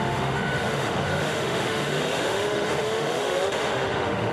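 Demolition derby car engines running, with one engine revving up, its pitch rising, past the middle. Faint short high beeps sound now and then.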